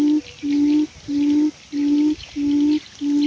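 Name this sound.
quail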